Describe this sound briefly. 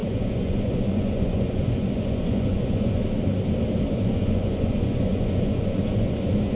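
Steady rush of airflow inside an ASK-21 glider's cockpit during an aerotow, with the low drone of the towing Piper's engine ahead.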